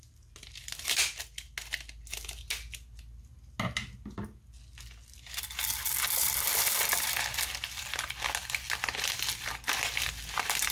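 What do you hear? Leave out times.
Clear plastic piping bag crinkling as it is squeezed and kneaded by hand, pushing out beads and confetti. A few scattered clicks come first.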